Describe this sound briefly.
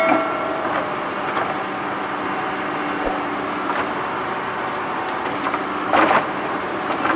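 JCB 3DX backhoe loader's diesel engine running steadily while the backhoe digs and dumps soil.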